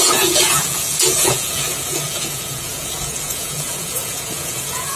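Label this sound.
pouring water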